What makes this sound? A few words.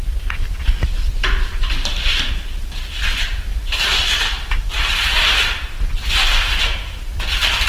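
trowel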